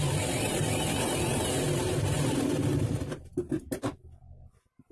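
Sewing machine running steadily as it stitches along a folded fabric strip, stopping about three seconds in. A few sharp clicks follow just after it stops.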